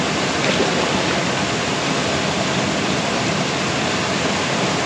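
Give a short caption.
Small creek waterfall pouring into a pool, a steady rush of water, in falling rain.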